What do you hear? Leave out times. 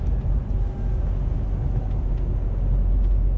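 Inside the cab of a MAN TGX 470 truck on the move: its diesel engine and the road give a steady low rumble, with a faint whine that rises and falls in pitch and a few brief clicks.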